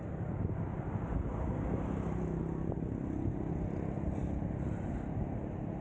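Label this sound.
traffic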